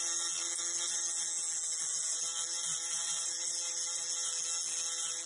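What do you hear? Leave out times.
Handheld rotary tool with a small abrasive disc grinding the brass rail of LGB track: the motor whines steadily, and a harsh grinding hiss comes in long stretches while the disc bears on the metal.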